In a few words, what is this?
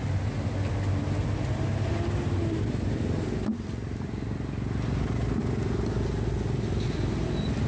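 rumble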